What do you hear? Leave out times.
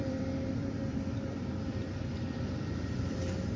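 Heavy excavator's diesel engine running steadily while it works, its hum swelling and easing as the load changes.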